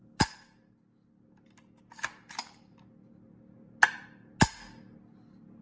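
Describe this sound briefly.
Smith & Wesson M&P 15-22 .22 rifle being cycled and dry-fired to test its mil-spec-style trigger.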